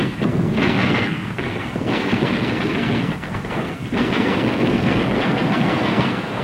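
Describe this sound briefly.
Battle gunfire: repeated bursts of automatic weapon fire with scattered single shots, running on with short gaps.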